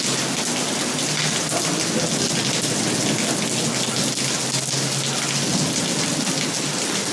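Heavy monsoon rain pouring down steadily, with occasional sharp taps of individual drops.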